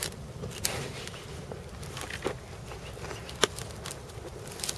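Green fruit-wood cooking fire crackling, with scattered sharp pops and a couple of louder cracks.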